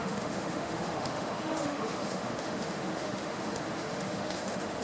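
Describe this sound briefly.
Small hailstones falling during a hailstorm: a steady dense hiss with many sharp ticks of stones striking.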